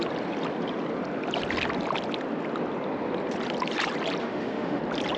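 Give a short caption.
Shallow river flowing steadily over rocks, with short splashes scattered throughout as a hooked whitefish thrashes at the surface and is unhooked by hand.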